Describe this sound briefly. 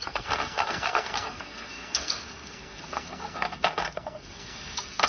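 Wire whisk scraping and clinking against a stainless steel pot while whisking a maple syrup and jerk sauce glaze.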